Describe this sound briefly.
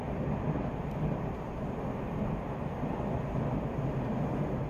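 JR Central 373 series electric train heard from inside the carriage, running at speed with a steady rumble of wheels on rail.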